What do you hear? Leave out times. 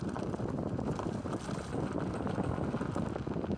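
Wind buffeting the microphone at an open car window, over the steady rumble of a Maruti Suzuki Alto and its tyres on a dirt track. A continuous low rushing that rises and dips a little but never stops.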